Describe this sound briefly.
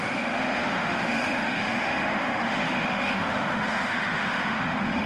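Airbus A320-214's twin CFM56-5B turbofan engines on the take-off roll.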